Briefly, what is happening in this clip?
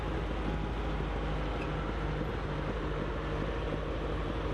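Massey Ferguson 35 tractor engine running steadily as the tractor drives across the field.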